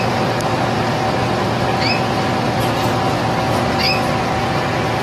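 Cockatiel giving short chirps, four in all about two seconds apart, over a steady hum.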